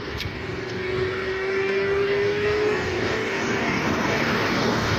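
Road and wind noise of a moving vehicle at night, heard from on board and growing louder, with a steady engine hum that rises slowly in pitch. A single sharp click comes about half a second in.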